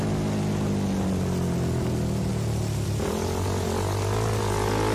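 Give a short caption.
Suzuki Satria FU 150's single-cylinder engine through an aftermarket Elmer racing exhaust with freshly repacked glasswool, running on a PE racing carburettor, heard while riding. The engine pitch climbs under acceleration and falls back several times.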